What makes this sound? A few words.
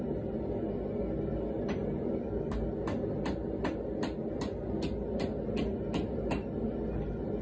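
forging hammer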